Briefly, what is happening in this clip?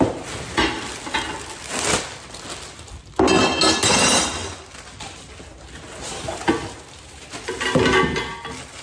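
Plastic wrapping crinkling and rustling as packaged chrome bar stool parts are unwrapped and handled, with occasional clinks of the metal pieces.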